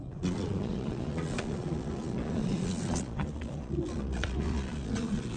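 Sheets of printed paper rustling and crinkling as they are handled, with a few sharp crackles. A steady hum of indoor background noise runs underneath.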